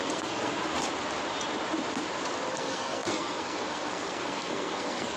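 Utility knife cutting packing tape along the seam of a cardboard box: a few sharp clicks and scrapes, the loudest about one and a half and two and a half seconds in, over a steady background hiss.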